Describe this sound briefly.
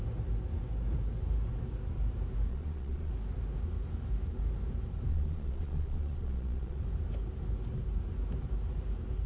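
Steady low rumble of a car driving on a wet highway, tyre and road noise heard from inside the cabin, with a few faint clicks.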